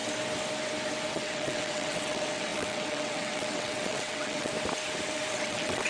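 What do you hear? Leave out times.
Boats' horns sounding long, steady blasts at different pitches, several overlapping.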